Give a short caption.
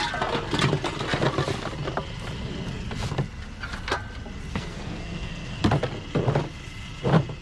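Scrap items being handled and moved: scattered clatter, knocks and rustling.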